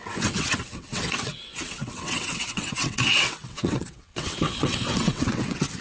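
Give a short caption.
Hands rummaging in a cardboard packing box: cardboard scraping and plastic-bagged parts rustling and knocking in irregular bursts.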